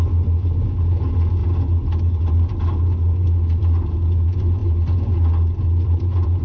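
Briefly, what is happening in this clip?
A steady low rumble with faint, scattered ticks over it.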